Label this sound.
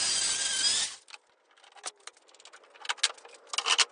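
router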